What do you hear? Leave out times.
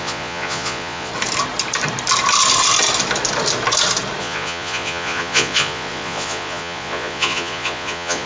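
Scattered light clicks and ticks of copper wires and a single-pole switch being handled and bent into place.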